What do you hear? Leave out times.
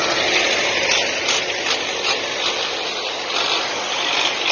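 Tractor engines running amid a crowd's noise. After a sudden cut comes a vehicle siren: a held tone that slides slowly down in pitch.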